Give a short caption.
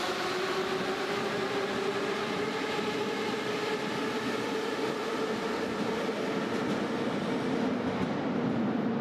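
Moscow Metro 81-717/714 train departing: the doors shut with a thud, a few sharp clicks and knocks follow.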